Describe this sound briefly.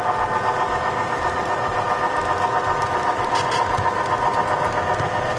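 HO-scale model train running along the track, heard from a car riding in the train.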